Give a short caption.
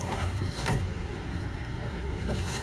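Wooden spoon stirring boiling caramel in a stainless steel pot.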